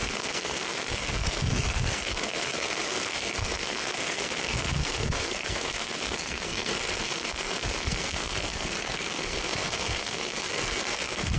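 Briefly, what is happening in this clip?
Steady rain falling, an even hiss, with short low thumps at irregular moments.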